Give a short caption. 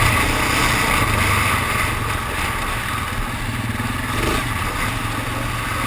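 ATV engine running steadily at trail-riding speed, with a rushing haze of wind and tyre noise over a low rumble.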